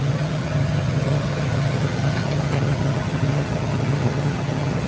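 1968 Ford Thunderbird's 429 cubic-inch V8 idling steadily and quietly, with a brief click near the end.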